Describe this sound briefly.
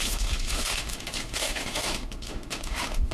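Crinkling and rustling of trading-card pack wrappers as packs of 2021 Panini Contenders basketball cards are torn open and the cards handled, in repeated short bursts.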